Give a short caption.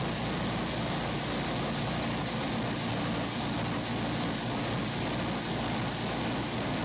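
Burmeister & Wain DM884WS-150 eight-cylinder two-stroke marine diesel engine running slowly, a steady heavy rumble with an even, rhythmic beat of strokes.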